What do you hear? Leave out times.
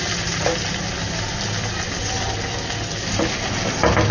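Okra and chicken curry sizzling in a non-stick frying pan while a spatula scrapes it out into a bowl, with a few knocks of the spatula against the pan or bowl.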